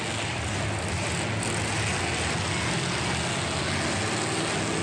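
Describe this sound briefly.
Several demolition derby cars' engines revving over one another in the dirt arena, pitch climbing and falling again and again as the drivers throttle up and let off.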